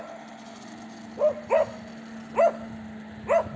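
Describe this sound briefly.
A dog barking: about seven single barks, irregularly spaced.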